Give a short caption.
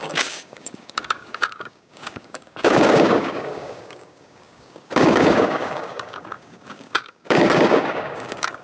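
AR-15 rifle fired from the standing position.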